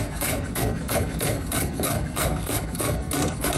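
Large kitchen knife rapidly slicing bitter melon (karela) thin on a wooden cutting board: an even run of quick chops, about four to five a second.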